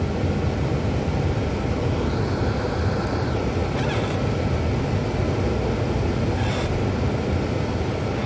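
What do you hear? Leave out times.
Steady low rumble of engine and road noise inside a car's cabin, even and unbroken throughout.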